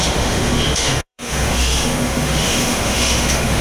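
Sugar syrup boiling and frothing in an iron wok while a spatula stirs and scrapes the pan, with a steady low rumble underneath. The sound drops out for a moment just after a second in, then carries on.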